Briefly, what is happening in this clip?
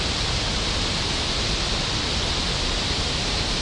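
Heavy flow of water pouring over a concrete dam spillway and crashing into the churning whitewater below.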